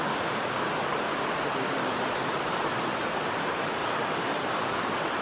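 Steady rushing noise of flowing water, even and unbroken, with no bird calls standing out.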